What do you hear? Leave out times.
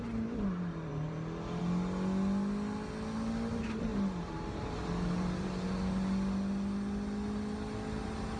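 Turbocharged Honda D16Y7 single-cam four-cylinder heard from inside the cabin during a hard acceleration pull.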